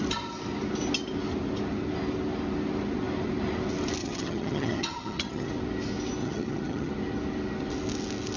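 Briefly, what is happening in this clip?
Steady workshop machinery hum.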